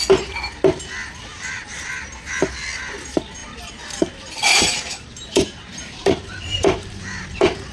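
Big knife chopping through catla fish steaks on a wooden chopping block: about ten sharp, separate chops at an uneven pace, roughly one every half second to second.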